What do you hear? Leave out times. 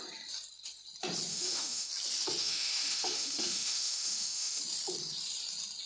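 A spoon clinks and taps against a ceramic bowl as seasoning is scraped into the pan.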